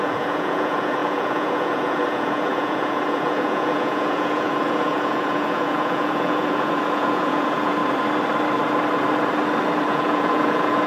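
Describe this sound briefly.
Köping S8C metal lathe running with a steady mechanical hum and a constant whine from its motor and gearing.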